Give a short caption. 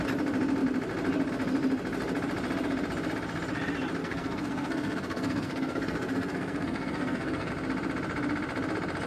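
Roller coaster chain lift running steadily as the train climbs the lift hill, a continuous mechanical clatter and hum.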